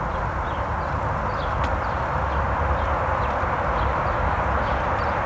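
Steady hum of distant road traffic, with small birds chirping now and then.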